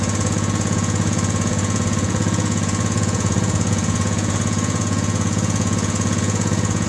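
A small outrigger fishing boat's engine running steadily at an even speed.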